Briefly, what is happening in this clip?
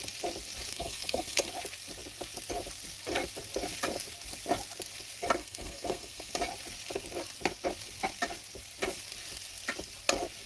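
Sliced raw mango frying in hot oil in a nonstick pan with a steady sizzle, while a metal spoon stirs it, scraping and tapping against the pan in repeated irregular strokes.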